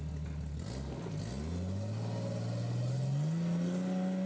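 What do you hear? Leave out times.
Jeep engine working up a steep rocky slope off-road, revved up and back down several times as it crawls over the rocks.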